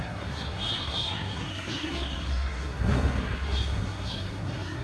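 Birds chirping now and then over a low steady rumble.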